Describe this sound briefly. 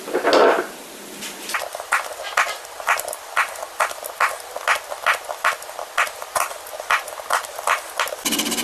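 Hand-shaping a snooker cue's tip with abrasive.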